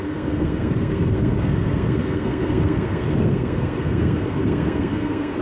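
Loaded open-top freight wagons rolling past at speed: a steady, loud rumble of steel wheels on the rails with irregular knocks and rattles from the wagons.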